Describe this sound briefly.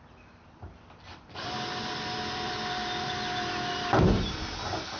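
Cordless drill boring holes through the metal floor of a pickup truck bed. A short run comes first.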